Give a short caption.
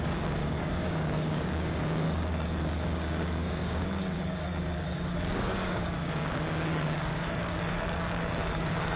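F450 quadcopter's electric motors and propellers running loudly and steadily, heard close up from a camera on the frame.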